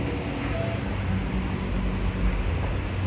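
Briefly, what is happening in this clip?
City street traffic: the low, steady rumble of a car driving past.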